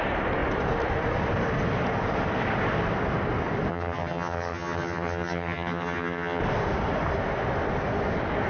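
Boeing 787-9 airliner's jet engines running steadily as the aircraft taxis on the runway.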